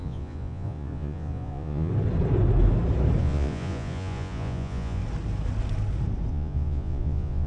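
Ferry's engines running with a steady low drone while the boat turns and manoeuvres alongside the wharf, with propeller wash churning the water at the stern. Wind buffets the microphone, and the rush swells briefly about two to three seconds in.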